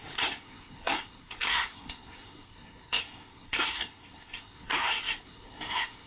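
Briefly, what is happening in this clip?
Spoon and plates clinking and scraping during a meal.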